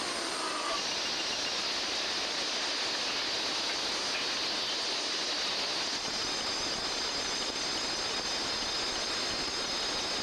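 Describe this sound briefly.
Steady loud rushing roar of flames.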